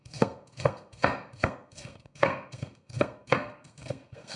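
Chef's knife chopping red pepper into small dice on a wooden cutting board: about a dozen sharp, evenly paced strokes, roughly two to three a second, of the blade striking the board.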